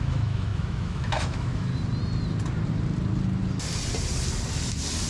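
Steady low rumble of street traffic, with a short clatter about a second in and a brighter hiss joining about two-thirds of the way through.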